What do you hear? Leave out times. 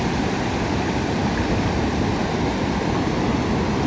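Steady wash of ocean surf, low waves breaking and spreading over shallow water.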